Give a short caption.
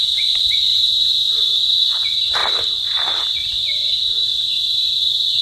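Steady, high-pitched drone of insects.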